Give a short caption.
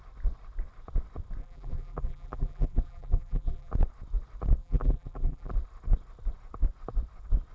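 A runner's footfalls on a tarmac path, heard close up while running.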